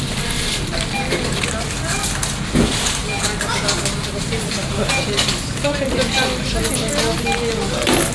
Lidl store, Szymanowskiego, Poznan - shopping
(binaural rec, please use headphones) shopping at lidl store. entire visit at the store from the entrance to the cash registers (roland r-07 + luhd pm-01 bins)